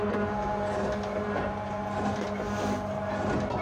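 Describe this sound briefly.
Metal shaper running as it cuts an anvil: a steady machine hum under repeated short clicks and scrapes from the reciprocating ram and cutting tool.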